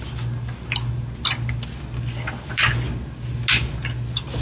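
Paper pages of a test booklet being turned and handled: a few short crisp rustles and flicks, then a longer rustle near the end, over a faint steady low hum.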